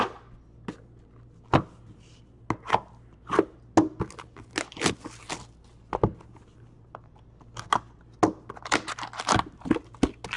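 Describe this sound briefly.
Trading cards and their foil pack wrappers being handled: scattered clicks and taps of cards being flipped and set down.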